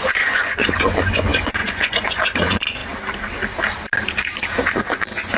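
Close-miked chewing and wet mouth sounds of someone eating rice and curry by hand, with many small smacking clicks.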